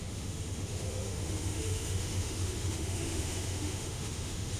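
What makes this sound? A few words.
diesel locomotive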